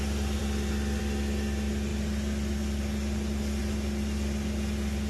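Fishing boat's engine running steadily while under way, a constant low drone with no change in speed.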